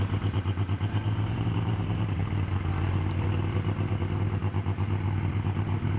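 Unlimited super stock pulling tractor's engine running hard at high revs, a loud, steady drone with a rapid, even pulsing.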